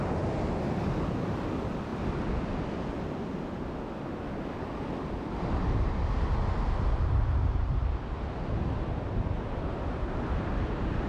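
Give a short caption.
Ocean surf breaking and washing up the sand, with wind rumbling on the microphone.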